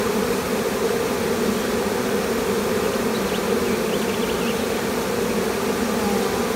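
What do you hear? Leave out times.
Honeybees buzzing around an open hive: a steady, even, low hum from many bees.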